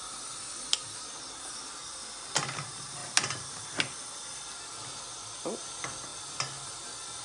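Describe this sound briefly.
Water boiling in a shallow pan on a gas hob with a steady hiss, while a large crab is pushed down into it.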